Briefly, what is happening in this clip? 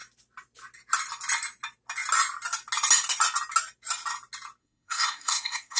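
Stainless-steel nested measuring cups clinking and rattling against each other as they are handled, in several short bursts of metallic clatter with a few single clicks in between.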